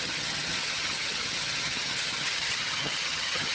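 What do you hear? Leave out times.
Steady background hiss.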